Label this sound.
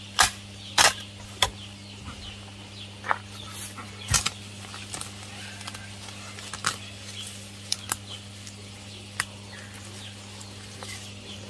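knocks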